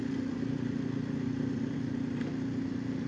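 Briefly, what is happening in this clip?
A steady, low mechanical drone with a strong hum, slowly growing louder.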